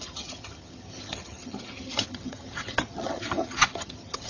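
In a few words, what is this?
paper pages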